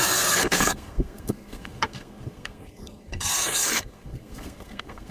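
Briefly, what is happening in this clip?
Cordless drill driving bolts into the changing table's frame: two runs of the motor.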